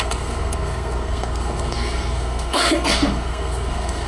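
A woman coughs twice in quick succession about three seconds in, over a steady low hum.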